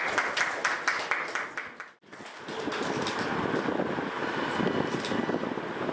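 Audience clapping, dense and steady, cut off abruptly about two seconds in. After the cut comes a steady, lower-pitched crowd noise from a room full of people.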